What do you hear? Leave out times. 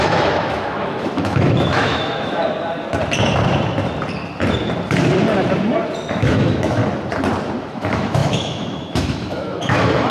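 Handballs repeatedly bouncing and thudding on a wooden sports-hall floor as players dribble, pass and shoot, with indistinct shouts and chatter from the players ringing in the large hall.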